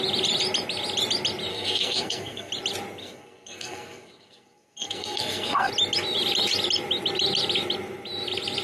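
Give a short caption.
Domestic chicken chicks peeping.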